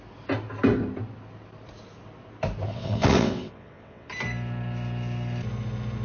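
A bowl is set down inside a microwave oven with a couple of clunks, and the microwave door is shut with a loud bang about two and a half seconds in. A keypad press follows, and the microwave starts running with a steady hum as it heats the bowl.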